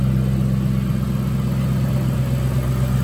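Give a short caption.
2008 Ford Mustang GT's 4.6-litre three-valve V8 idling steadily through Pypes axle-back exhausts, still in its warm-up after a cold start.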